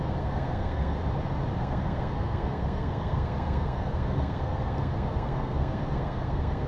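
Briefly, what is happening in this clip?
Steady flight-deck noise of an Airbus A320 in descent.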